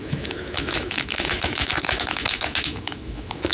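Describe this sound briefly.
Plastic-foil hockey card pack being torn open.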